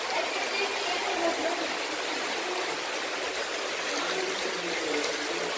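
Shallow stream of water running steadily along the floor channel of a concrete tunnel, a constant rushing trickle.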